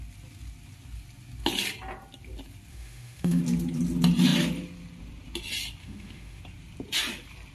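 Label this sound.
wok stirring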